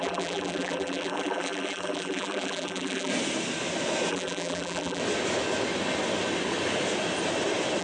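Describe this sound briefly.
Steel wheels of BNSF coal hopper cars clicking steadily over the rail joints as a long unit train rolls past at speed.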